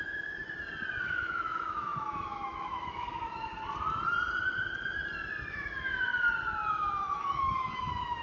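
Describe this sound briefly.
Fire engine siren on a London Fire Brigade turntable ladder responding to a call.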